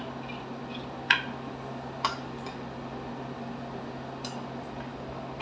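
About five light, scattered plastic clicks and taps as the ND:YAG laser's white handpiece and hose are handled, over a faint steady low hum.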